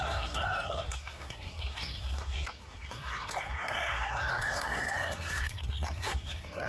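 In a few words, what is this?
rooster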